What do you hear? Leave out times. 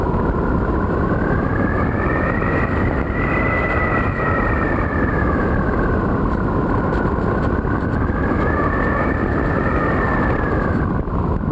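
Electric pusher motor and propeller of a Multiplex EasyStar RC glider whining over steady wind rush on the onboard camera.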